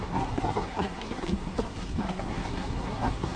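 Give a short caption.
Mountain bike rolling over rough, stony trail.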